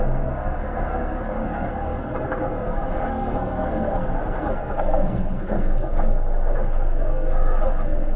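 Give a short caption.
Steady wash of water and wind noise aboard a small boat at sea, with a low continuous hum underneath.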